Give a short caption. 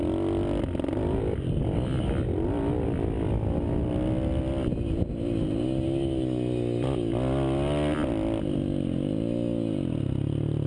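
Mini dirt bike engine being ridden hard, its pitch repeatedly rising as the throttle opens and falling as the rider backs off through the bends.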